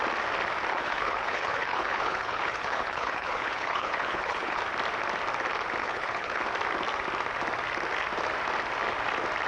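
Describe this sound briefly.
Audience applauding.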